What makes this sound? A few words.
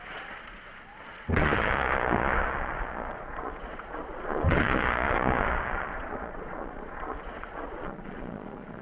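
shotgun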